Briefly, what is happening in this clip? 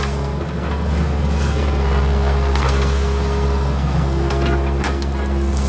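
Kubota KX080-3 excavator's diesel engine running steadily under hydraulic load while the boom and arm move and the machine tracks. Its travel alarm beeps in three stretches.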